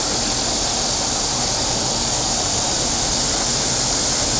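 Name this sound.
hiss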